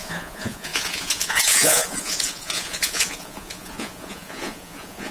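Plastic packaging inside a box of Vinch chocolate biscuits crinkling and crackling as a biscuit is taken out, in a quick run of irregular small crackles and clicks.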